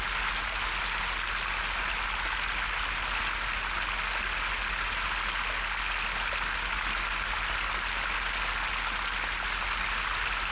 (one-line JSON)
{"title": "Weißwasser, Germany - Water pump 9", "date": "2016-10-18 17:10:00", "description": "Water needs to be constantly pumped from the ground around the mine area to prevent flooding. Along this road there is a pump every 100 meters or so.", "latitude": "51.49", "longitude": "14.61", "altitude": "169", "timezone": "Europe/Berlin"}